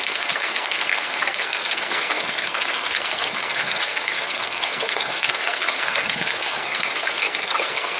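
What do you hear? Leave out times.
Steady, fine crackling hiss of a light breeze through the surrounding trees and foliage.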